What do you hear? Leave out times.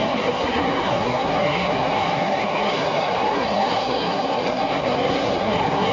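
Class 66 diesel-hauled freight train passing close by, its wagons rolling over the rail joints with a clickety-clack.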